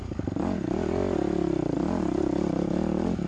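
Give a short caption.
Dirt bike engine being ridden on single-track trail, its pitch rising and falling over and over as the throttle is rolled on and off.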